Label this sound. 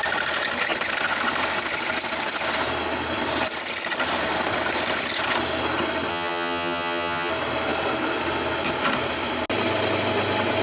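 drill press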